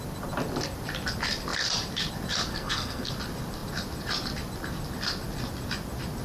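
Red fox making a run of irregular, sharp clicks and crunches, loudest about one and a half seconds in and thinning out near the end.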